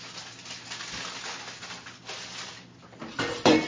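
Kitchenware being handled at a stovetop, with aluminium foil rustling, then one loud ringing clatter of dishware about three and a half seconds in.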